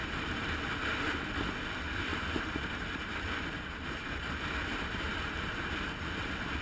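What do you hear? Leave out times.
Wind rushing over the microphone of a camera on a fast road descent, with tyre and road rumble underneath.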